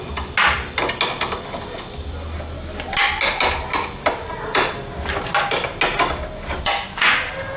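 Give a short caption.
Metal tools and parts clinking and knocking in irregular bursts as the rear wheel of a motorbike is taken off.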